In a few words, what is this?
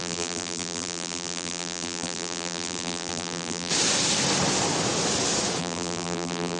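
ocean waves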